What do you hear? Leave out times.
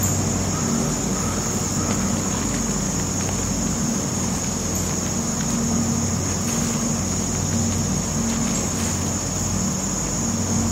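A steady, high-pitched chorus of insects in summer woods, with a low steady hum underneath.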